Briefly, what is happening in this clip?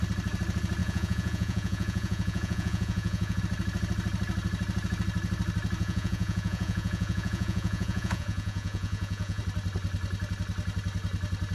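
Polaris Trail Boss 325 ATV's single-cylinder four-stroke engine idling steadily just after a hard cold start.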